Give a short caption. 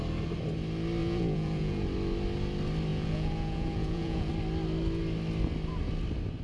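Side-by-side UTV engine running under way on a dirt trail.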